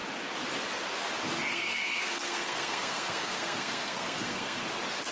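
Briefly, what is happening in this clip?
Steady rain falling into shallow standing water on paved ground: an even patter with scattered sharper drop splashes.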